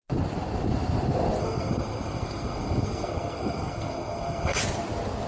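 A golf club striking the ball on a tee shot: one sharp crack with a short ring, nearly four and a half seconds in. Wind rumbles on the microphone throughout.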